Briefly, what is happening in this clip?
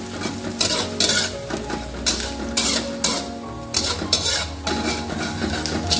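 Metal slotted spatula scraping and clattering against a steel wok in irregular strokes while garlic, shallots and dried shrimp sizzle in hot oil.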